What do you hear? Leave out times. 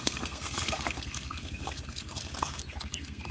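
Hands and thrashing catfish splashing and sloshing in shallow muddy water, a run of many small, irregular splashes and drips.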